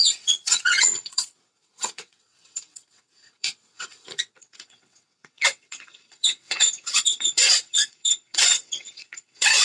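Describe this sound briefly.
A hand brace turning an auger bit into a wooden board, squeaking and rasping in short, irregular runs of strokes as the bit cuts, with brief pauses between the runs.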